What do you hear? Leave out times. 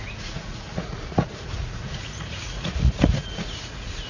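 Cloth rag rubbing swirl-remover polish over a Martin acoustic guitar's spruce top, with a few light knocks of hand and rag on the guitar body. Birds chirp in the background.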